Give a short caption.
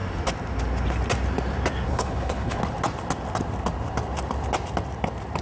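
Training shoes striking a rubber running track in quick, uneven steps during a sprinter's quick-leg drill.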